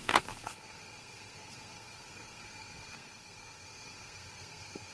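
A few sharp clicks in the first second, then faint woodland ambience with a steady high-pitched insect drone.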